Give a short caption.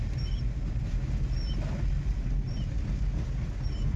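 Car driving on a muddy dirt road: a steady low rumble of engine and tyres.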